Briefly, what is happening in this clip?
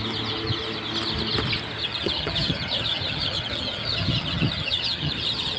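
A flock of Sonali chicks cheeping without pause, many high, short peeps overlapping into a constant chatter.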